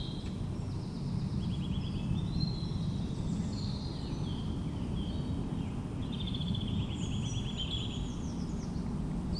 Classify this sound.
Soundscapes > Nature